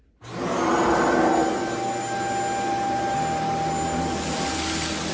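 Shark HZ600C Ultralight Pet Pro corded stick vacuum running on a rug, its motor and brushroll making a steady rushing noise with a high, steady whine. The sound starts suddenly under half a second in, after a brief knock.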